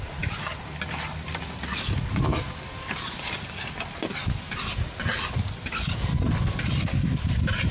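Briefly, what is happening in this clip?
A metal spatula stirring and scraping spice paste (masala) frying in a black wok, the paste sizzling.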